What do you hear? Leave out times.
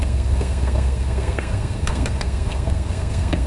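Light metallic clicks and ticks of a hand driver tightening the two T20 Torx screws that hold a heater element in a diesel fuel filter bowl.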